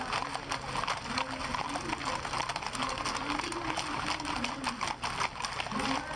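Many horses' hooves clopping on pavement in a dense, rapid clatter, with people's voices in the background.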